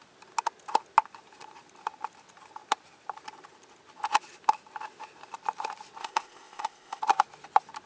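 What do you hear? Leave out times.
Hard plastic pieces of a Twist Ball spherical puzzle clicking and clattering as they are pried apart and handled. Irregular small clicks throughout.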